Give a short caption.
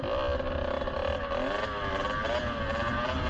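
Kawasaki KX65's small two-stroke single-cylinder engine running while the bike is ridden.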